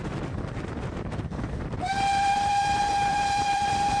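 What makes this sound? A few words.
steam locomotive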